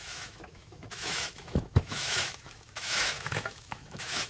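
Broom sweeping the ground in repeated swishing strokes, about one a second, with two short dull knocks near the middle.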